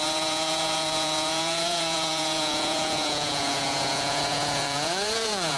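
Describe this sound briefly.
Two-stroke chainsaw running at high revs under load as it cuts into the base of a large tree trunk.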